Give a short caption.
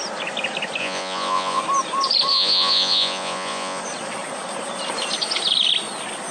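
Small birds calling, most likely Eurasian tree sparrows.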